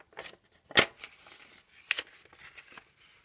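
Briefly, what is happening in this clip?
A square of white A4 paper being folded and creased by hand: irregular bursts of rustling and crinkling with many sharp crackles.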